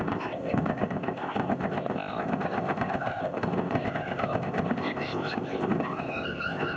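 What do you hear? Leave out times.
Roller coaster train climbing its lift hill: a rapid, even clacking from the lift chain and anti-rollback dogs over a steady mechanical hum.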